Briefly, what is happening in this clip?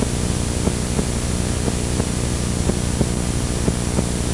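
Steady hiss and electrical hum with faint crackle and no other sound: noise on the audio track of an old videotape copy.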